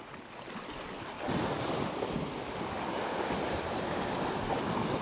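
Sea waves breaking and washing over shoreline rocks, the surge swelling about one and a half seconds in and holding, with wind buffeting the microphone.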